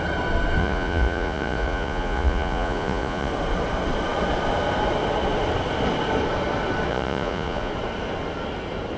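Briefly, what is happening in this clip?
Electric suburban multiple-unit trains, among them a Siemens set, running through the station.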